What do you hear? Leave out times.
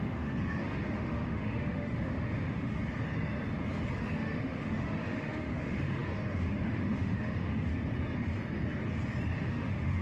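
Canadian National double-stack intermodal freight cars passing close by: a loud, steady noise of steel wheels on the rails, with repeated clicks.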